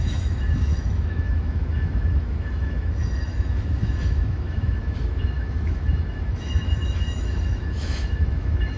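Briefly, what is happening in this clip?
Amtrak passenger train of stainless-steel Amfleet coaches rolling past, a steady low rumble with wheels squealing in several high steady tones and scattered clicks over rail joints.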